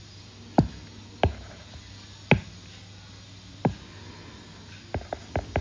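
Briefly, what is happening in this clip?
Stylus tip tapping and clicking on a tablet screen during handwriting: a dozen or so sharp, irregular taps.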